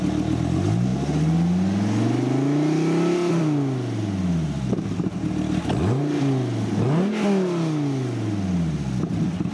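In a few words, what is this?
car engine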